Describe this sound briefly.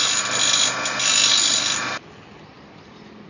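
Electric grinder running with a steady motor whine while the steel tip of a pair of hand-forged tailor's shears is pressed to the wheel in repeated short grinding passes to shorten the tip.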